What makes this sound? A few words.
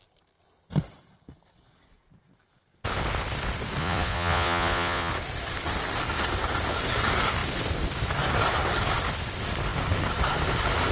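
wind noise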